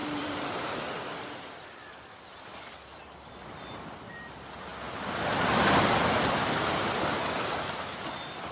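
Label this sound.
ocean waves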